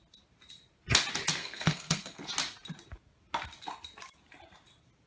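Boxer dog crunching dry kibble pellets: a run of sharp crackling crunches about a second in, then a second, shorter bout of chewing.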